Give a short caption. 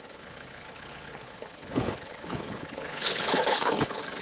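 A Mitsubishi Pajero 4x4 crawling over rough forest ground.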